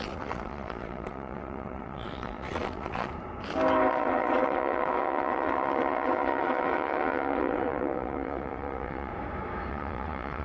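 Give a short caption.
Lead locomotive's multi-note air horn, on a GE ET44AH, sounding the grade-crossing signal as the coal train nears the crossing: two long blasts, a short one and a final long one. Under it, the locomotive's diesel rumble and the rolling train grow louder as it draws close.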